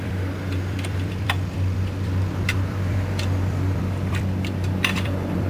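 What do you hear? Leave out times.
An engine running steadily with a low hum, under irregular sharp metallic clicks of wrenches on the steel bolts of a flange adaptor being tightened.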